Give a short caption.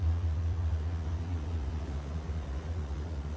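Chevrolet Silverado 3500's 6.0-litre gas V8 idling: a steady low rumble that fades slightly and swells again.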